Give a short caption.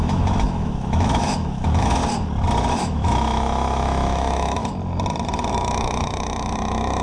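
Go-kart engine running as the kart pulls away and laps the track, heard close up from a camera mounted on the kart.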